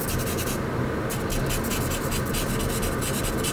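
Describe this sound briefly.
Charcoal scratching and rubbing on paper in runs of quick, short strokes with pauses between them, over a steady low hum.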